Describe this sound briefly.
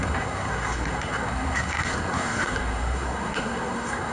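Small paper and card packaging handled and opened by hand.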